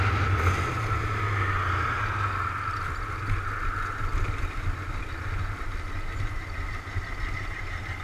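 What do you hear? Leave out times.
Wind rush and the running engine of a Yamaha Fazer 250 motorcycle, heard from a camera on the bike.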